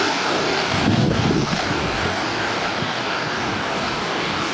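Strong wind from an approaching hurricane: a steady rushing noise, with a louder low buffeting on the microphone about a second in.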